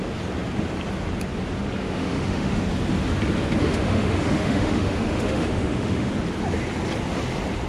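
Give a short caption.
Waves washing against the boulders of a breakwall, with wind buffeting the microphone.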